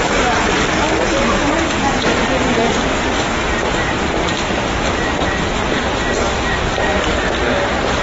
Berlin: Vermessungspunkt Friedelstraße / Maybachufer - Klangvermessung Kreuzkölln ::: 06.10.2012 ::: 02:16